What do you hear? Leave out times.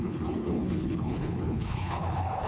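An old Glasgow Subway train running through the tunnel: a steady, loud rumble of wheels on rail.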